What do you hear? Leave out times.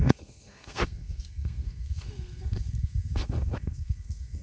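Bull Terrier puppies playing, with short whines and yips.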